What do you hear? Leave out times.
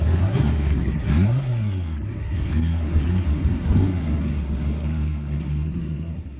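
Engine of a lowered Toyota AE86 Corolla race car creeping past at low speed, with several short throttle blips that rise and fall in pitch. It fades steadily as the car drives off.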